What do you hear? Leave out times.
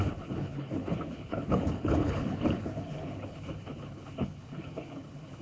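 Water rushing along and slapping against the hull of a Lightning sailing dinghy sailing fast through choppy water.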